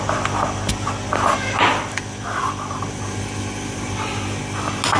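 A metal spoon mixing a thick mashed-potato mixture in a bowl: soft squishing and scraping, with a few sharp clicks of the spoon against the bowl, the loudest pair near the end.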